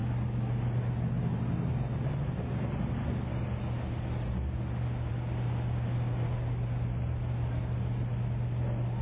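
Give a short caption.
Diesel engines of landing craft running steadily, a constant low drone, over the rush of propeller-churned water in the flooded well deck.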